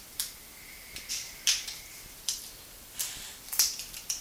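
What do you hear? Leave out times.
Snow crab leg shells being cracked and peeled apart by hand: faint, irregular sharp cracks and clicks.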